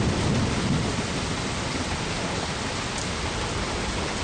Sound effects > Natural elements and explosions
Summer thunderstorm with sounds of rain and thunder
lightning, rain, raining, thunder, thunderstor, weather